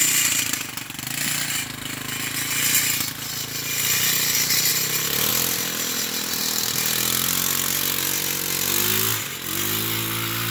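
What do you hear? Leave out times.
TaoTao 150cc four-stroke ATV's single-cylinder engine running under way, its pitch rising and falling as the throttle is opened and eased off.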